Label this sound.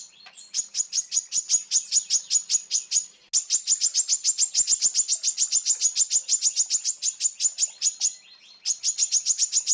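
sunbird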